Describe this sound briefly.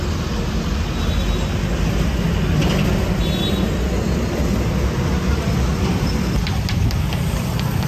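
Steady roadside traffic rumble.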